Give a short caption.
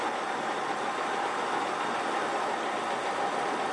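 Metal lathe running steadily while a tangential tool holder takes a 1 mm cut, peeling a continuous chip off the turning metal workpiece.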